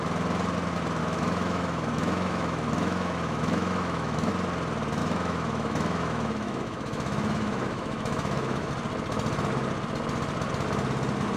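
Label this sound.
lawn mower engine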